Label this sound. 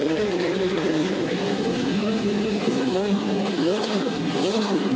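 race car engine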